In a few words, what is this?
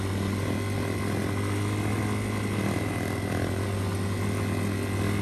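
motorcycle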